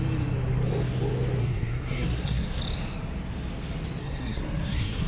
Soundscapes > Urban
20250521 Castelbuono morning pt3
recorded with an Oppo A9 mobile phone between 7:20 and 7:30 a.m. in Piazza Margherita in Castelbuono (PA) on 22 March 2025. The chirping of swallows can be heard. The cries of blackbirds, pigeons and other birds. A few cars pass through the square. One hears the voices of passers-by in the distance. Meowing of stray cats. Employees of the bakery overlooking the square move chairs and tables. The bell of the clock tower strikes the hours.
town, freesound20, birds